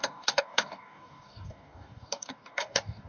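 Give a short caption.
Sharp metal clicks and clinks of a pipe wrench on the brass fitting of a small electric water pump's inlet pipe, coming irregularly, sometimes in quick runs, as the joint is tightened.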